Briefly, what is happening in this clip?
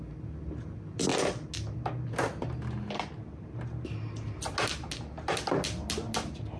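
Mahjong tiles clacking on the table during play: sharp clicks at irregular intervals, some in quick pairs.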